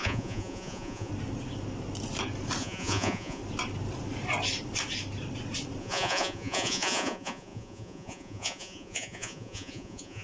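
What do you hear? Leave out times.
Serrated knife sawing through a baked brownie's crisp crust in short scraping strokes.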